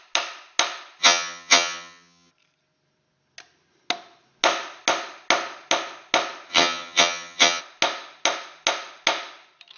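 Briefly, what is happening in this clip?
Hammer blows on a driver tool, tapping a new pilot bushing into the rear of a small-block Chevy 350 crankshaft.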